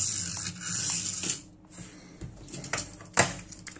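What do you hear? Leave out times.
Tiny electric motor of a 1:67-scale mini RC car (Amewi 21079 Mini Rally Sport Car) whirring in several short, high-pitched bursts as it is driven across a hard board.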